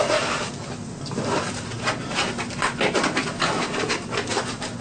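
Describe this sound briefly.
A slit foam pool noodle being worked around the rim of a glass microwave tray by hand.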